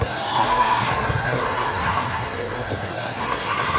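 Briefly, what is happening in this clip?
Echoing ambience of a busy sports hall: many voices chattering and calling, with volleyballs bouncing on the court floor now and then.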